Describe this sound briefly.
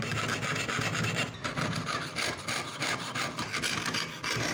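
Jeweler's saw cutting through a thin engraved metal sheet: fast, even back-and-forth strokes of the fine blade, rasping against the metal, stopping briefly a few times as the cut is turned.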